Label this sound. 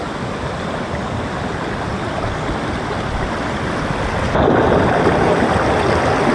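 river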